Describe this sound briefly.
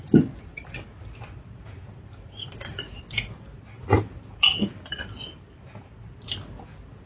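Close-miked eating sounds: sharp, wet mouth smacks and clicks, about a dozen spread apart, as the last of the chutney is wiped from a ceramic bowl and eaten from the fingers and a spoon, with light clinks of the spoon against the bowl.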